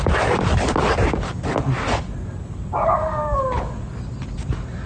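Footsteps and rustling on a paved path for the first two seconds, then one drawn-out, slightly falling whine from a dog about three seconds in.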